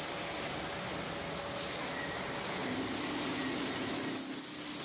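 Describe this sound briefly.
Tammermatic RoboJet tunnel car wash running: a steady hiss of water jets spraying, over machinery noise from the wash equipment.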